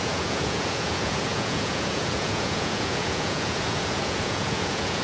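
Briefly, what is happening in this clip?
Ohko Falls, an 88-metre waterfall, pouring down a rock face, heard from directly below: a loud, steady rush of falling water.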